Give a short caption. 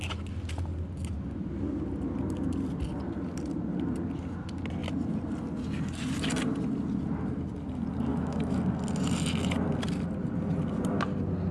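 Dry, dead succulent leaves being stripped off by hand close to the microphone: scattered crackles and small snaps over a steady low rumble.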